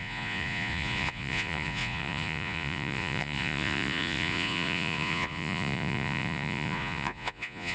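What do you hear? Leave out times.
Demolition derby car engine revving up and down, heard from inside the car.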